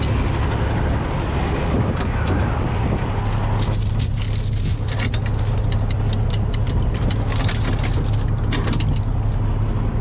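Steel tow chains and hooks clinking and rattling against each other in a tow truck's side toolbox, the clinks coming thick and fast from about four seconds in. Under them runs the steady hum of the truck's idling engine.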